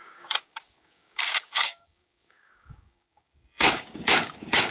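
Maestro semi-automatic shotgun firing 24-gram loads in quick succession: three loud shots about half a second apart near the end, after a few sharp metallic clicks of the gun being handled and readied. The action cycles each light load without a hitch.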